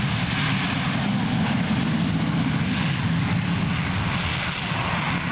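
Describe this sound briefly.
Four F/A-18 Hornet jets taking off together in afterburner.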